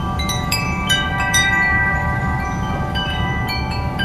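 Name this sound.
wind chime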